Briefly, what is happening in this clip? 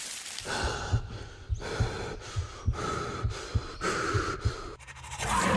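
A boy panting hard.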